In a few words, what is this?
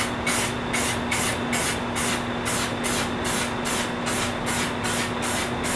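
spray paint can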